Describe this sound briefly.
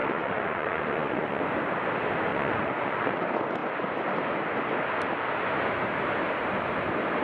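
Boeing 787-9 airliner's jet engines running with a steady, even noise at close range.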